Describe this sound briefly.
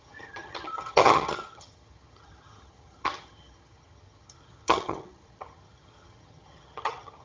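Metal hand tools clinking and clattering on a cluttered workbench as they are picked up and set down.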